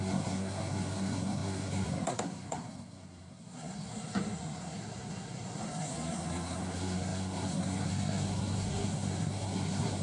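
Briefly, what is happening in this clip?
Diesel engines of a tracked excavator and a Caterpillar backhoe loader running, the machines working under load to free the backhoe from deep mud.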